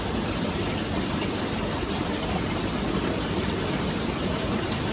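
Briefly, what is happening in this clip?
Water from a pond filter return splashing steadily into the pond, driven by a small 25 W pond pump, with a low steady hum underneath.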